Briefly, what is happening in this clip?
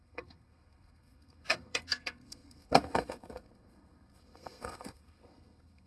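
Metal wrench clinking and ticking against the air line fittings on a semi truck's brake chamber as the lines are reconnected and tightened. The clicks are sharp and irregular, often in quick pairs.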